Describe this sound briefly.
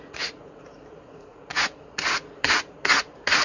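Two hand carders stroked against each other, their wire teeth brushing through Malamute fur. A few faint strokes.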